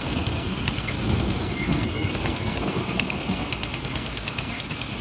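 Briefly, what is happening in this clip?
Hyundai 215 hydraulic excavator's diesel engine running steadily as it works.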